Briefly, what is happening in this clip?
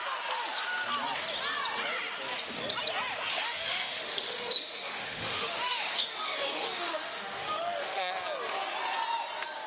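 Crowd voices and shouting echoing through a gymnasium, with a basketball bouncing on the hardwood floor.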